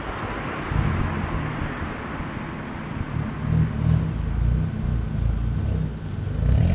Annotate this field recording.
Sounds from a 2nd floor balcony of one of the city's main streets, Analipseos.